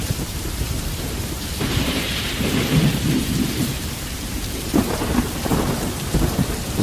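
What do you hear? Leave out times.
Steady rain with rolling thunder.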